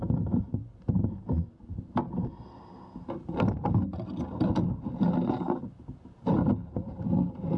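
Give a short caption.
Handling noise from a telescoping camera pole being raised and swung: a dense, uneven rumble with many sharp clicks, knocks and scrapes.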